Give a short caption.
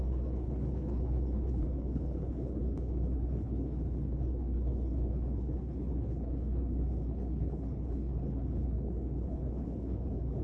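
Steady airliner cabin noise in flight: an even, loud rumble heaviest in the low end.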